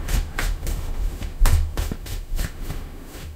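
Deck of tarot cards being shuffled by hand: a run of quick, irregular card snaps and riffles, with a louder snap near the end.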